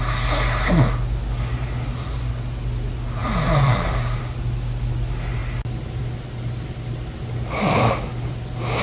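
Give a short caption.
A sleeping person snoring.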